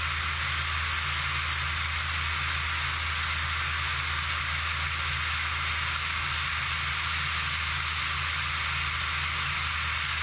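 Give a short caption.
Pipistrel Virus ultralight aircraft in level cruise: the steady drone of its engine and propeller, under a constant rush of airflow over an outside-mounted microphone.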